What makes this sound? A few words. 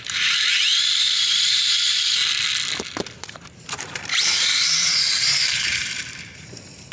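drone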